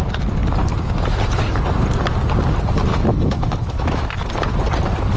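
Horse hooves clip-clopping on a dirt road, irregular hoofbeats over a steady low rumble.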